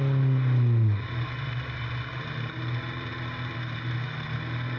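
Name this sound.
race car engine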